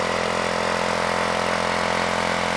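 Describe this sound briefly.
Honda SH 125 scooter's single-cylinder four-stroke engine idling through an aftermarket ENDY oval stainless exhaust silencer.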